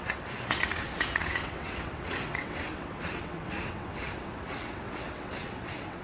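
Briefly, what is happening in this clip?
An aerosol can of Rust-Oleum spray primer being shaken.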